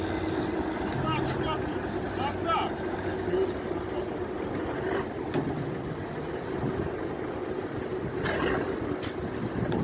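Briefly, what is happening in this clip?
A vehicle engine running steadily while a cow is hoisted out of a hole by rope.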